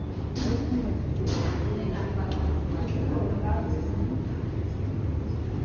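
Restaurant background of indistinct voices over a steady low hum, with two sharp clatters of cutlery against a plate about a half and one and a half seconds in.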